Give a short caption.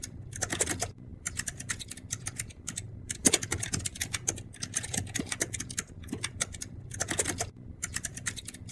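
Fast, continuous typing.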